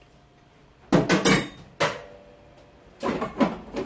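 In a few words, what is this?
dishes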